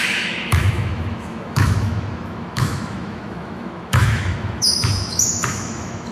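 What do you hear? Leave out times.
Basketball bouncing on a hardwood gym floor, echoing in the hall, with short sneaker squeaks on the court.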